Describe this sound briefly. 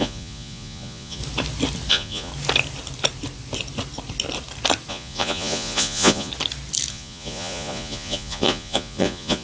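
Close-miked chewing of a mouthful of doughnut, with many short, sharp, wet mouth clicks.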